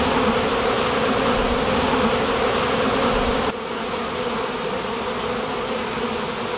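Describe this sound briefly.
Steady buzzing hum of a large honey bee colony stirred up while it is cut out of a wall void.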